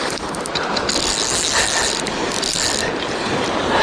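Fly reel's click-and-pawl drag ratcheting in quick runs as a hooked sockeye salmon fights the line, densest from about one to three seconds in, over the steady noise of the river. The fish is foul-hooked in the dorsal fin, which makes it pull hard.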